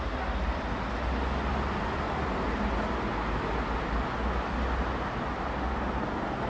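BR Standard Class 7MT 4-6-2 steam locomotive 70000 Britannia working towards the station from a distance, heard as a steady rumble and hiss without distinct beats.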